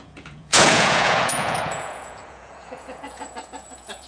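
A single shot from an old M1 rifle about a second in, its report rolling away over a second and a half or so.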